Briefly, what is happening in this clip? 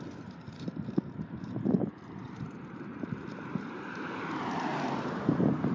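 A car passes by.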